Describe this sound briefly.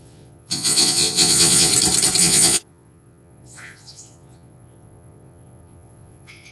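A metal wire whisk beating egg yolks in a glass bowl.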